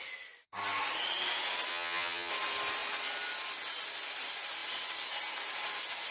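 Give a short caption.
Handheld circular saw running and crosscutting wood, a loud cutting noise over the motor's high whine.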